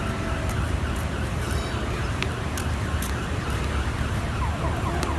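Outdoor ambience: a steady low rumble with runs of short, falling chirps starting about four and a half seconds in, and a few scattered clicks.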